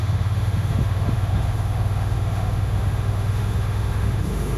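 Engine of a farm utility vehicle running steadily while driving across a pasture, a loud low hum that shifts slightly in pitch near the end.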